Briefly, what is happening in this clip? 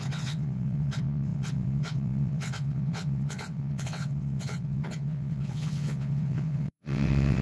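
Steady low mechanical hum of a running machine.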